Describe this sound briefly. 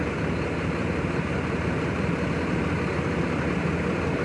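A 2004 Mack dump truck's diesel engine revved up and down several times and held at raised speed to drive the hydraulic hoist that tips the dump body.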